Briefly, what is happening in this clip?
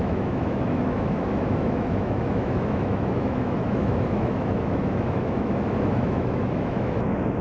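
Loud, steady rushing noise of sand pouring from an overhead conveyor onto a stockpile, over a low machinery hum.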